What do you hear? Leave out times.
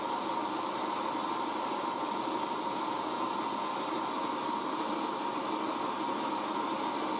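Milling machine running with a small end mill cutting into a steel bolt held in a collet: a steady whine over a machining hiss.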